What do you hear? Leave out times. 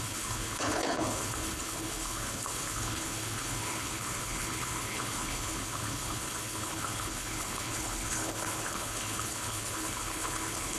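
Potato bondas in batter deep-frying in hot oil in a steel kadai: a steady bubbling sizzle.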